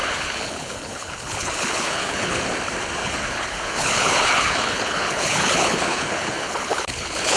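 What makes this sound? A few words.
waves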